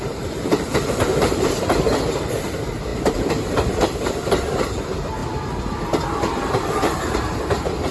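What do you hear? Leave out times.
R68 subway cars rolling past at low speed as the train enters the station, wheels clicking over rail joints with faint wheel squeal.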